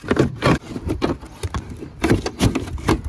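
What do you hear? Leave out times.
Plastic battery box being unbolted and pulled out of the engine bay.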